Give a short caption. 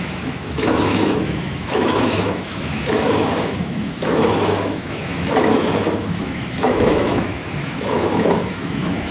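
Milk squirting into a partly filled steel pail as a cow is milked by hand.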